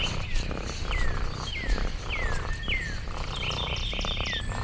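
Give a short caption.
Outdoor animal calls.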